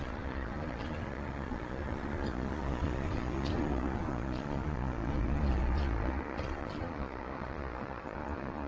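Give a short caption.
South Western Railway Class 701 electric multiple unit running away along the track, a steady rumble of wheels on rail with a series of sharp clicks.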